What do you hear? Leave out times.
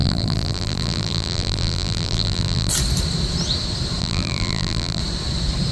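An insect trilling in one steady high tone over a low outdoor rumble.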